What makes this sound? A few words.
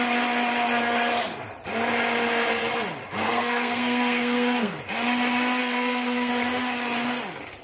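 blender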